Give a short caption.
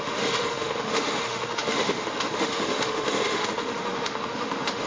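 Metal lathe running with an insert tool turning a shoulder on a large steel-looking disc, a steady machining sound with a regular ticking.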